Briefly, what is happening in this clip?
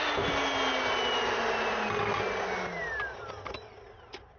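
Evolution S355 14-inch cold-cut saw cutting through steel flat bar: the motor is already up to speed.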